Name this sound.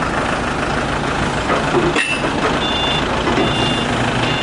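forklift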